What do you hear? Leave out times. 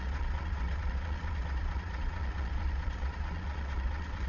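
The Cummins six-cylinder diesel engine of an M925A1 5-ton army truck idling steadily, heard from inside the cab.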